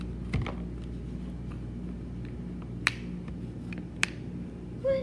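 Handling noise over a faint steady hum: a soft knock about half a second in, then two sharp clicks about a second apart, as objects on a countertop are moved and touched.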